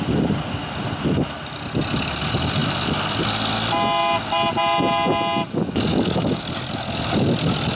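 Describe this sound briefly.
Massey Ferguson 240's three-cylinder diesel tractor engine running under heavy load, pulling a loaded trolley.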